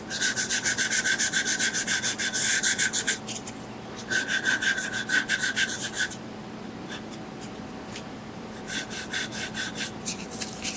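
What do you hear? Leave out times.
A paper towel rubbed in fast back-and-forth strokes on a smooth, gesso-primed aluminum composite panel, wiping oil paint off to lighten the pear shape. The rubbing comes in about five short runs with quiet gaps between them.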